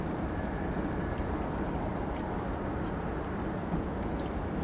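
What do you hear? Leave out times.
Wet snow mixed with rain falling steadily, a constant hiss with scattered small ticks of drops striking surfaces.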